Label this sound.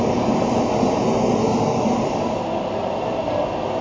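range hood fan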